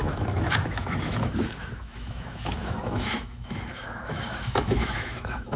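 Hard plastic parts of a Sea-Doo's front storage area being handled: a sharp click right at the start, then faint rubbing, scraping and small knocks as the panels are moved.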